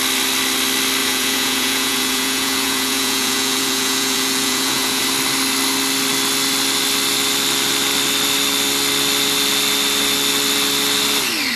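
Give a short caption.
Small electric food chopper blending a jar of green liquid.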